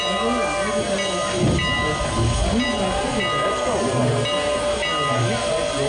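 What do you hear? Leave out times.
Canadian National No. 89, a 2-6-0 steam locomotive, standing with steam hissing.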